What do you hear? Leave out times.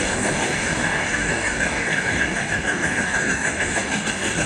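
Freight train wagons rolling past at speed: a steady rumble of steel wheels on the rails with a rhythmic clatter over the rail joints, and a steady high-pitched whine above it.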